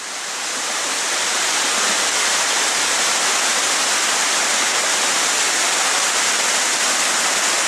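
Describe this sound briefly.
A tall waterfall falling vertically about 42 metres, its water making a steady, loud rushing hiss.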